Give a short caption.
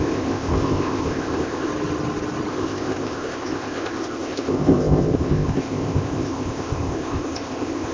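Steady mechanical hum with a constant low tone from machinery on top of a grain silo.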